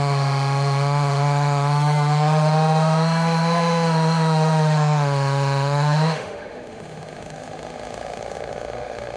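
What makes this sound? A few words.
chainsaw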